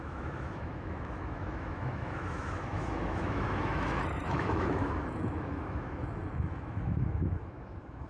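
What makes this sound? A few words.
vehicle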